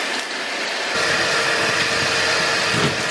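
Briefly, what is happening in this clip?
Shop vacuum running and sucking up broken tile and drywall debris, a steady whooshing whine with a low hum.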